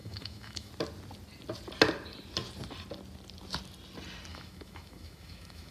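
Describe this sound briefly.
Kittens eating dry cat food from a plastic bowl: faint crunching and small clicks of kibble.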